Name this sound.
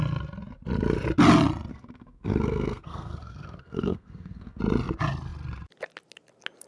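leopard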